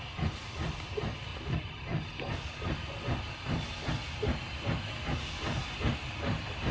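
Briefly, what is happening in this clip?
Hunslet Austerity 0-6-0 saddle tank steam locomotive working a train, its exhaust beating in a steady rhythm with a hiss of steam.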